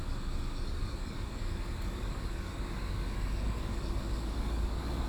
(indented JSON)
{
  "title": "五福橋, 五結鄉利澤村 - Night of farmland",
  "date": "2014-07-28 18:59:00",
  "description": "Night of farmland, Small village, Traffic Sound, Birdsong sound",
  "latitude": "24.66",
  "longitude": "121.82",
  "altitude": "4",
  "timezone": "Asia/Taipei"
}